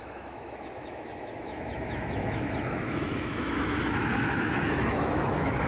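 A vehicle's noise approaching and growing steadily louder, with no speech over it, peaking near the end.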